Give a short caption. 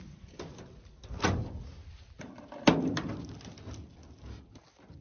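Michi-Craft aluminium canoe being tilted and set on its side, the hull knocking and scraping against the ground and tree: three knocks.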